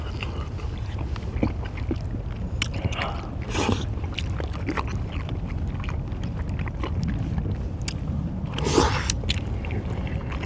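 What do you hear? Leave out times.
People eating chewy rice cakes in thick black bean sauce: wet chewing.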